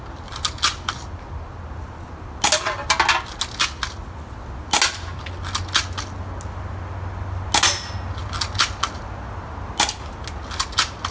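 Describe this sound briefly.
Cheap airsoft pistol firing BBs one shot at a time.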